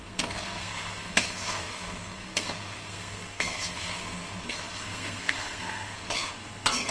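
Eggplant pieces frying in oil in a kadai, sizzling, while a flat spatula scrapes and knocks against the pan as they are stirred and turned, roughly once a second, the sharpest knock about a second in.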